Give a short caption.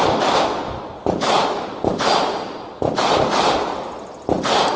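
Uberti Walker .44 cap-and-ball revolver firing one shot.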